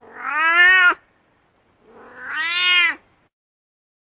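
A cat meowing twice: two drawn-out meows of about a second each, the second starting about two seconds after the first.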